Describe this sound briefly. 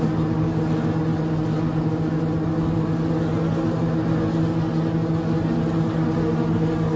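Honeybees buzzing at a hive entrance as many fly in and out: a steady, even hum.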